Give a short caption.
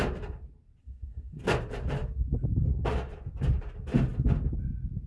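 Irregular knocks, bumps and thumps of a hard tool case and a ladder being handled against a wooden concrete form wall. Several sharper knocks stand out.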